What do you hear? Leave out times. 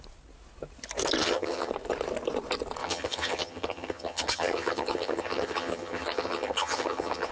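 Close-miked ASMR eating sounds: wet chewing and mouth smacks of whole boiled eggs dipped in a spicy red sauce.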